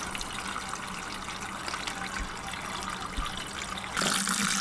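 Rosehip juice, the last pressed from the fermented mash, trickling in a thin stream from a fruit-press spout into a metal strainer over a plastic canister. The trickle is fairly quiet, then suddenly louder and brighter about four seconds in.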